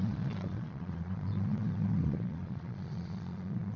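A vehicle engine running at a steady low idle hum close by, with a little wind noise on the microphone.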